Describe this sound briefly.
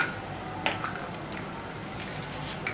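Steel ladle clinking and scraping against a wok while stirring peanuts in hot oil: about six sharp knocks.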